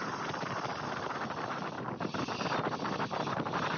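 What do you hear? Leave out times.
Large wood lathe running while a turning tool cuts into the spinning wood, a steady noisy cutting hiss broken by a few brief gaps.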